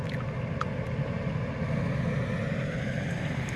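GMC camper van's engine running with a steady low rumble, with a few faint ticks over it.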